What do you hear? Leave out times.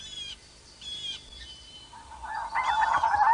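A flock of snow geese calling.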